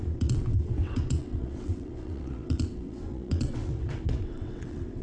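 Scattered, irregular clicks of a computer mouse and keyboard, a few per second at most, over a low steady hum.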